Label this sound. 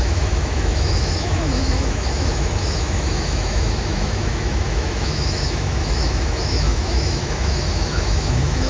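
insects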